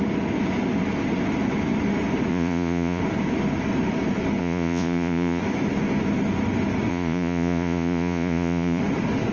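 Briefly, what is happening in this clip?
Cabin of an Ursus CS12E battery-electric city bus under way: steady rolling and drive noise, with a faint steady whine from the electric drive.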